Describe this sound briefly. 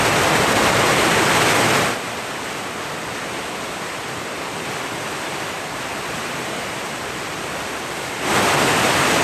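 Rushing whitewater of the South Fork Yuba River in flood, a steady hiss-like noise with no separate splashes.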